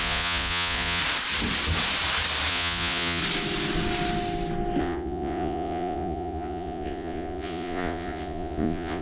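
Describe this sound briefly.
Paint roller on an extension pole rolling paint onto a wall.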